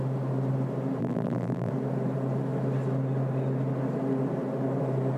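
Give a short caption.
Steady low droning hum from the sky, made of several steady pitches held at an even level with no rise or fall, like a plane that is passing but never passes.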